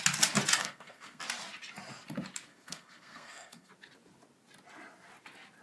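A small pug-type dog's nails scrabbling and clicking as it drops down from the window and moves about: a loud burst of rapid clicks in the first second, then fainter scattered ticks.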